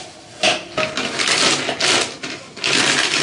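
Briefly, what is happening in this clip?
Crinkling and rustling of a clear plastic zip-lock bag being handled.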